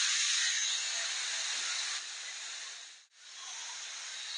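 Pressure cooker whistling: steam escaping from the weight valve on the lid in a loud, steady hiss as the cooker lets off pressure. The hiss breaks off briefly about three seconds in, then carries on a little quieter.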